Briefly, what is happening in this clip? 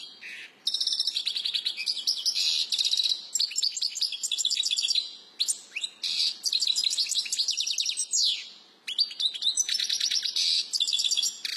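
European goldfinch singing.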